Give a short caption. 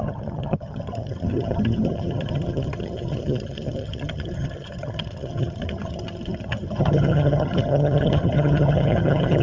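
Scuba regulator breathing heard through an underwater camera housing: surges of rumbling exhaust bubbles.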